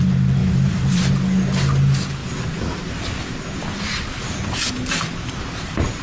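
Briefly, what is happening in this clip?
Jug sprayer with a coiled-hose wand spraying rodent repellent into a car's engine bay.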